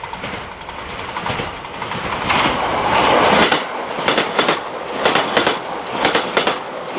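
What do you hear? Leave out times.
Train passing close by.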